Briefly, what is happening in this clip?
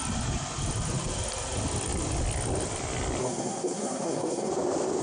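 Distant jet engines of a taxiing Boeing 757 (USAF C-32A) running at idle, a faint steady hum.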